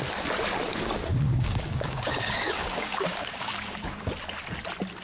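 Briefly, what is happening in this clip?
Knocks, clicks and rustling of tackle being handled in a small fishing boat, over a faint steady low hum.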